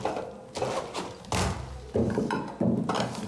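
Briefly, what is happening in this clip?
Irregular knocks, thuds and clinks of canned drinks, plastic trays and plastic-wrapped packages being handled and set down, at uneven intervals.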